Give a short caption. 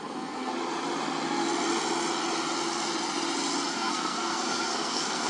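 Sunward SWE210 crawler excavator's diesel engine and hydraulics working under load as it digs and moves.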